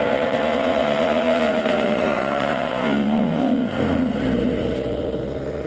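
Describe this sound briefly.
Two-stroke 700 twin engine of a Ski-Doo Mach 1 prostock drag snowmobile. It revs up and holds a steady pitch while staged.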